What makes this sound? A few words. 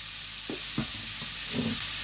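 frying pan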